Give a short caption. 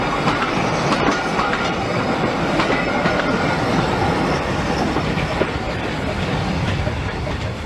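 Steam locomotive built in 1875 running past with its wooden carriage.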